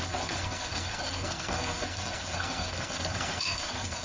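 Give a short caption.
Creamy mushroom sauce simmering in a frying pan while a metal spoon bastes it over pork patties, with a few light clinks of the spoon against the pan over a steady low hum.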